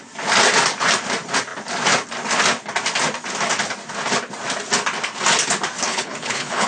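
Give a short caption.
English bulldog pawing and biting at a plastic sack of dry dog food.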